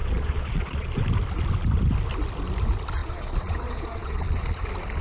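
Wind rumbling and buffeting on the microphone, swelling and easing, over a steady rushing hiss like a small stream.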